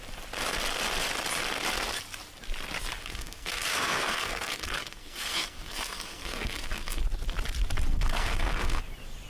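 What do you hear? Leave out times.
Dried cassava strips scooped and tossed by hand, showering down onto a plastic tarp with a rustling patter, with the tarp crinkling.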